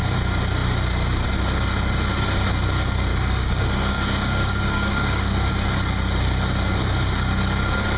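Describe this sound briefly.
Off-road vehicle engine running steadily under way on a dirt trail.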